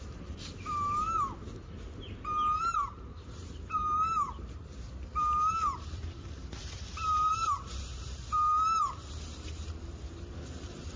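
A bird calling over and over, about once every second and a half: each call is a level whistled note that drops away at its end. The calls stop about eight and a half seconds in, leaving a low steady rumble.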